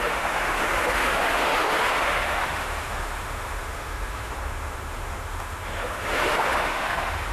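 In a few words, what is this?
waves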